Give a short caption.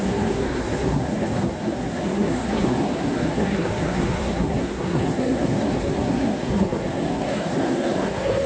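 Traction motors of a CPTM Série 1700 electric multiple unit whining over the train's running rumble.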